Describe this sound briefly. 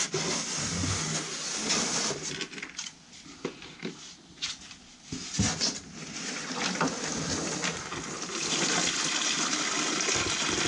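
Water pouring from a foam box through a plastic strainer into a bucket as live pink nippers are drained off.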